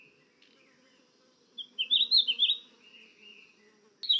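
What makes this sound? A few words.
bird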